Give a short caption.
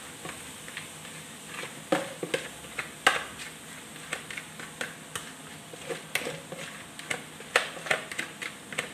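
Plastic spatula knocking and scraping against a plastic bowl as rice vermicelli is scraped out into a wok.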